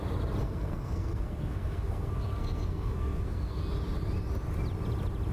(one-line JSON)
{"title": "ESAD.CR - PIAPLACE1", "date": "2014-02-26 17:16:00", "description": "Recorded in exterior with ZoomH4, in stereo (x/y) close to air/ventilation thing. Use of headphones advised.", "latitude": "39.39", "longitude": "-9.14", "timezone": "Europe/Lisbon"}